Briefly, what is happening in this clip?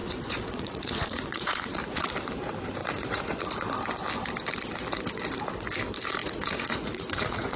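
Foil-lined trading card pack wrapper crinkling and crackling as it is torn and crumpled by hand, in irregular bursts of crackle.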